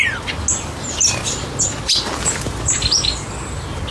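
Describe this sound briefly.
Aviary songbirds singing.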